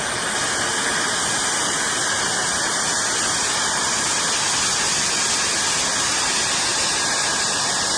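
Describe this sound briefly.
F-35B Lightning II jet engines running at high power on a ship's flight deck: a loud, steady rush of jet noise with no break.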